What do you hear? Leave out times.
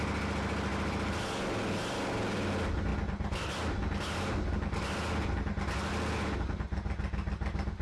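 Triumph America's parallel-twin engine running loud just after starting, revved a few times, through exhaust silencers newly fitted with baffles and wadding. It sounds a bit deeper but hardly any quieter.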